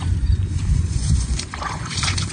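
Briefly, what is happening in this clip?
Shallow muddy water sloshing and splashing in irregular bursts as someone wades barefoot through it.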